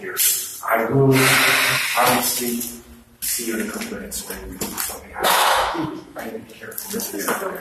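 Indistinct, low voices mixed with short hissy bursts of noise. The loudest burst comes about five seconds in.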